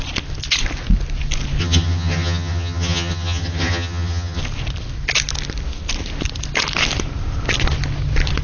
quarry, Marušići, Croatia - void voices - stony chambers of exploitation - walking
Koper, Slovenia, 22 July 2015